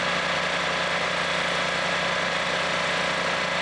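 Fire engine's engine running steadily, driving its water pump: a low steady hum under an even rushing noise.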